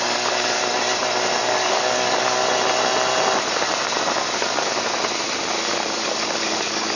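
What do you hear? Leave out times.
Yamaha R6 sport bike's inline-four engine running under way, its pitch climbing and falling as the bike speeds up and slows, over a steady rush of wind and road noise.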